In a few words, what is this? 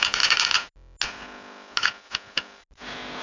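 handling clicks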